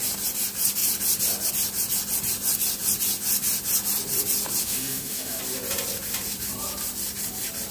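Sandpaper rubbed by hand over a wet, soapy car door panel in quick, regular back-and-forth strokes, a steady rasping scrub. It is flattening a patch of wrinkled (lifted) paint before recoating. A faint steady low hum sits underneath.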